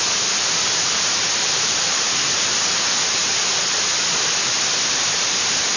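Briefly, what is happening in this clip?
Tory Falls running high after flooding rain: a steady roar of water rushing and splashing down rock ledges.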